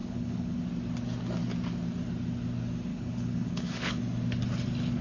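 A few soft rustles and scrapes of a picture book's paper pages being handled and tilted, the clearest about three and a half seconds in, over a steady low hum.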